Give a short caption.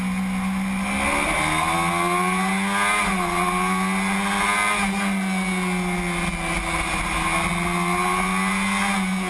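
Kawasaki Ninja 250R's parallel-twin engine running hard on track, heard from onboard over wind rush. Its pitch climbs through the gears and dips at each shift and braking zone.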